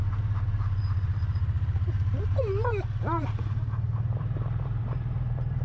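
A vehicle engine running steadily with a low, fast-pulsing hum, and a dog whining briefly around the middle.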